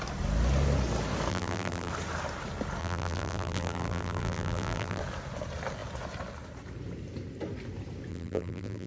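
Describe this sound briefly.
Off-road SUV crawling a trail: the engine runs low and steady under scattered sharp knocks and clunks.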